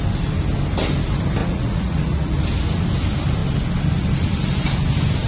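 Milk squirting from a cow's teat into a steel tumbler during hand milking, a steady hiss that eases off about halfway, with one sharp knock about half a second in.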